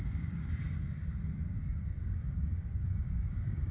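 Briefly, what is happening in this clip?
Boeing 737-800's CFM56 turbofan engines at takeoff power as the jet rolls down the runway.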